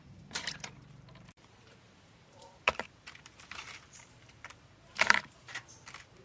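Whole raw prawns being dropped one by one into a plastic basin: sharp clicks and light knocks of shell against plastic and against the other prawns, several of them a second or so apart, the loudest about four and a half seconds in.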